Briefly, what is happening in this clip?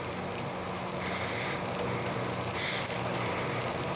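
Gfp 230C cold laminator running, its motor-driven rollers giving a steady low hum that grows slightly louder as a mounting board feeds through them.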